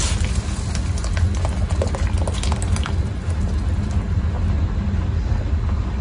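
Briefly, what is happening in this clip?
Pot of sayur asem broth boiling, bubbling steadily.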